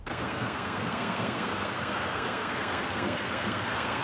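Steady rush of breaking surf and wind, starting abruptly just after the start.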